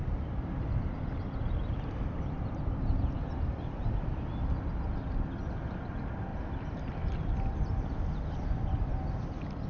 Nebraska City, NE, USA - Waterfront
Recorded with Zoom H2. Recordings from Nebraska City while in residence at the Kimmel Harding Nelson Center for the Arts in Nebraska City from May 13 – May 31 2013. Source material for electro-acoustic compositions and installation made during residency.